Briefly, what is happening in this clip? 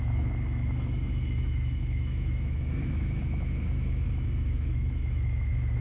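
Twin-cylinder adventure motorcycle engine running steadily under way, a deep even rumble with a steady high whine over it.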